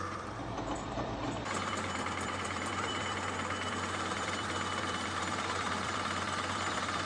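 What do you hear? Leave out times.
Metal lathe running steadily while a tool bit turns a small metal part, a constant motor hum under a steady whine.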